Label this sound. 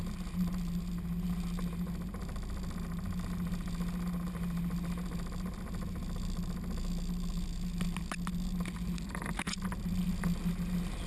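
jet ski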